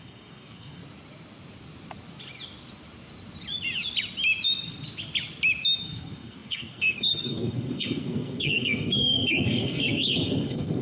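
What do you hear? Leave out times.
Songbirds singing and chirping throughout.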